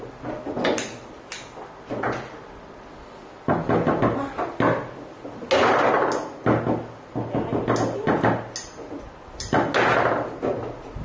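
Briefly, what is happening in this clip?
Foosball game in play: the hard ball clacks against the plastic men and the table walls, and the rods knock as they are spun and slid. Separate knocks come in irregular bursts, with quick runs of taps in places.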